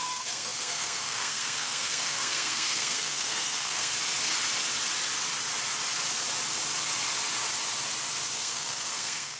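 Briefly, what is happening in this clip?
12 kW fiber laser cutting head cutting thick brass and aluminium plate: a steady hiss from the cutting jet.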